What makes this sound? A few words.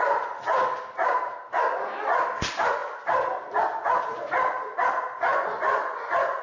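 dog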